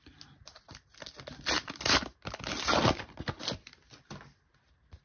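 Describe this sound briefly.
A Panini Top Class trading-card pack wrapper being torn open and crinkled.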